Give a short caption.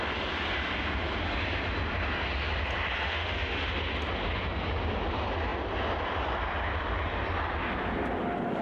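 Boeing 767's twin turbofan engines spooling up for takeoff.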